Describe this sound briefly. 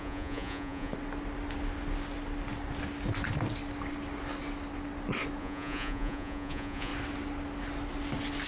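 A dog worrying a plush toy: faint scuffling, mouthing and knocking noises at irregular moments.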